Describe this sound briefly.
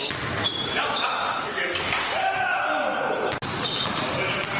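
Basketball game sound in an echoing gym: a basketball being dribbled on the court floor with repeated sharp bounces, mixed with players' voices calling out.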